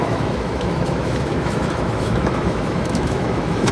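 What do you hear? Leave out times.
A big fan blowing with a steady rushing hum.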